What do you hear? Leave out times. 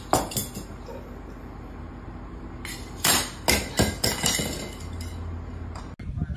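A few light clinks and taps.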